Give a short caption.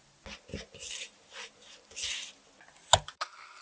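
Close-up baking sounds around a glass mixing bowl: softened butter, beaten egg and flour going in and being worked.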